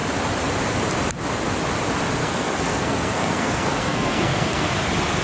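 Steady rushing noise outdoors on a snowy mountain trail, with a single sharp click a little over half a second in.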